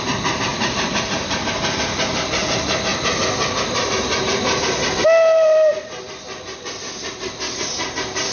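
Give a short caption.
760 mm narrow-gauge forest-railway steam locomotive working past, its exhaust chuffing in a steady beat with a hiss of steam.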